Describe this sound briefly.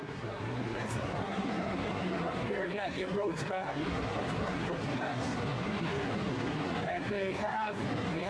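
Steady rushing roar of Niagara Falls.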